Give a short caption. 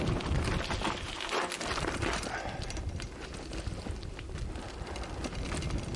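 Wind buffeting the camera microphone while a mountain bike rolls along a gravel road, with tyres crunching on loose stones and frequent small clicks and rattles from the bike.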